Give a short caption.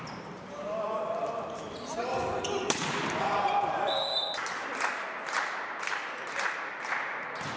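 Indoor volleyball game sounds in a large, echoing sports hall: a ball bouncing on the floor and being struck, many sharp hits throughout, with players' voices calling out.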